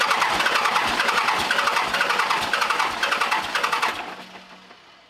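Cummins diesel engine cranking on its starter motor with a fast, even pulse of compression strokes, turning over without catching. The cranking stops about four seconds in and the sound dies away.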